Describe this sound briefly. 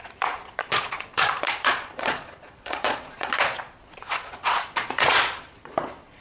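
Hands handling the plastic parts of an RC car: a string of irregular clicks, knocks and short rustling, crinkling scrapes.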